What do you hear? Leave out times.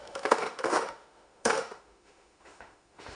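Short scrapes and knocks of kitchenware being handled and set down on a counter, several in a row.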